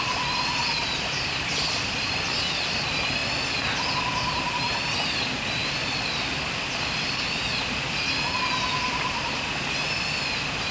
TaoMi Li., 桃米生態村 Puli Township - Early morning
Early morning, Bird calls, Frogs sound, Sound of insects
Zoom H2n MS+XY